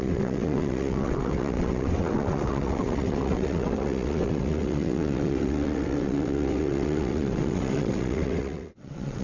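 Motorcycle engine running steadily as it rides along, with wind buffeting the microphone. The sound drops out abruptly for a moment near the end.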